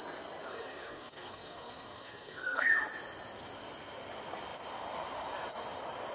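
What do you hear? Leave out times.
Blue-eared kingfisher calling.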